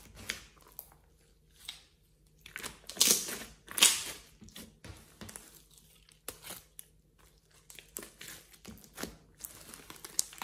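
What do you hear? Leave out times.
Slime being squeezed, stretched and folded by hand.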